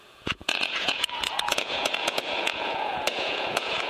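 Fireworks going off: a fast, irregular string of sharp bangs and crackles that starts suddenly about half a second in and keeps on.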